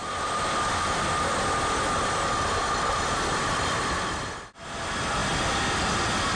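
Reciprocating saw cutting through a metal exhaust pipe, running steadily at full speed with a faint steady whine. It stops briefly about four and a half seconds in and starts again.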